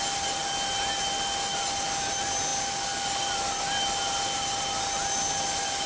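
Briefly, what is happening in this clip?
CNC Shark router's spindle running at a steady high-pitched whine as its bit carves a relief into a wooden door panel. A fainter tone wavers up and down beneath the whine.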